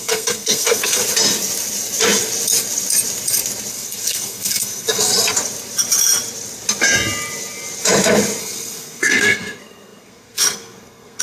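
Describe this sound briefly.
A metal spoon stirring and scraping in a stainless steel pot while the contents sizzle.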